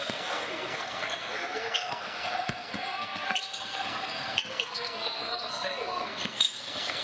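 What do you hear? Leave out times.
Indoor basketball game: a basketball dribbling and bouncing on a hardwood gym floor over a steady hubbub of many voices from players and spectators, echoing in a large hall. Brief high squeaks, typical of sneakers on the court, come several times.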